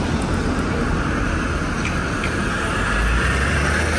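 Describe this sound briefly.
Road traffic passing close by on a busy street.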